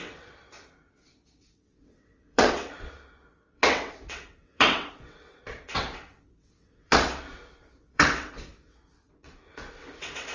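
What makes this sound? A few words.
body manipulation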